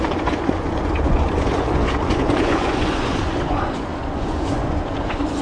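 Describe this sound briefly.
Mountain bike rolling over a gravel forest trail: tyres crunching on loose stones, the bike rattling with many small clicks, and wind buffeting the camera microphone with a steady rumble and hum.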